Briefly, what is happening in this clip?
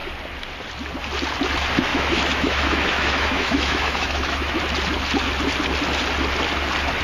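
Wind on the microphone over the wash of sea waves around a small boat.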